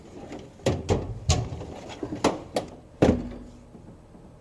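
Steel tool chest drawers being slid shut and opened, with about half a dozen sharp metal clunks and rattles. The loudest clunk, about three seconds in, leaves a short metallic ring.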